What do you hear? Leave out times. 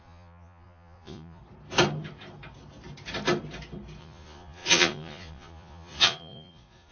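Hand pop-rivet tool fastening an aluminum bed frame: sharp metal clicks and snaps as the handles are squeezed and the rivets set, scattered unevenly.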